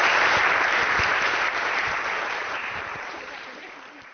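Audience applauding at the end of a talk, the clapping steady at first and then fading away toward the end.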